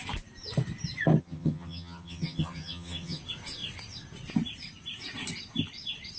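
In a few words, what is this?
bird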